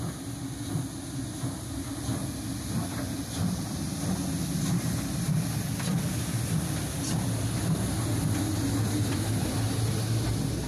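Class 41 steam locomotive 41 018 rolling slowly past, with a steady hiss of steam over a low rumble and scattered knocks from the running gear. It gets louder as the engine draws level, loudest from about the middle on.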